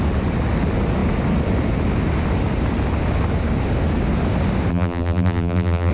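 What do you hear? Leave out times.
Cessna 172's piston engine and propeller droning steadily in cruise, with wind rushing over a wing-mounted camera.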